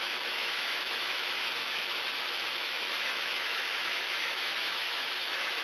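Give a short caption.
Onions and tomato paste sizzling steadily in a hot pan as they are stirred.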